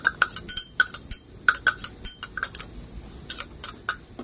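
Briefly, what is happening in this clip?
A spoon scraping and knocking spice paste out of a mini chopper bowl into a ceramic bowl.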